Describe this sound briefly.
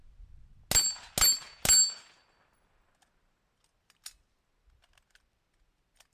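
Gunshots from an integrally suppressed 5.56 AR-15, a Gemtech Integra upper. There is a quick string of three shots.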